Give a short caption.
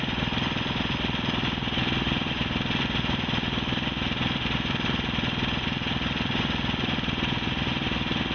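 Portable bandsaw sawmill's engine running loud and steady, with no change in pitch or level.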